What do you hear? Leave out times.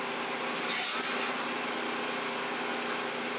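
Steady electrical hum from a Lincoln Electric wire-feed welder.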